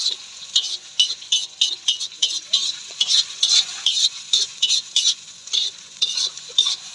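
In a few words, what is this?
wok stirring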